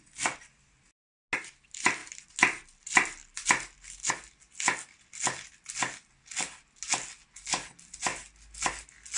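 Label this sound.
knife chopping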